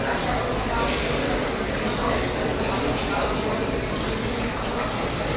Aarau, Tuchlaube under the arc, Schweiz - Tuchlaube arc
In front of the theater